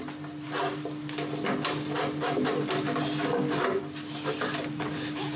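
Stainless-steel gas stove top being scrubbed and wiped by hand, irregular rubbing and scraping strokes with sharp knocks here and there. A steady low hum runs underneath.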